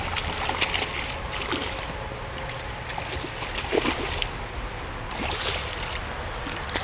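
A hooked fish thrashing and splashing at the water's surface close to the bank in several irregular bursts, with a steady low rumble of wind on the microphone underneath.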